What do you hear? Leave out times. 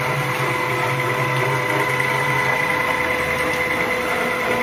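Stepper motors driving a screw-driven CNC router gantry through a 500 mm rapid move.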